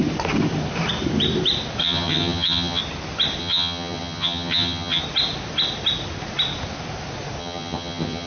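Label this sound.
duckling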